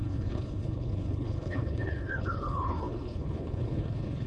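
Motorcycle engine running at a steady cruising pace while riding along a cobbled road. A single falling whistle is heard about two seconds in.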